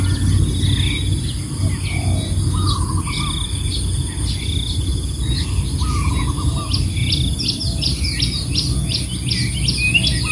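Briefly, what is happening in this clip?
Rural outdoor ambience.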